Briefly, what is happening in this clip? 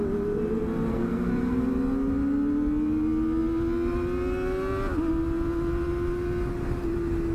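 Kawasaki ZX-25R inline-four engine running at high revs under way.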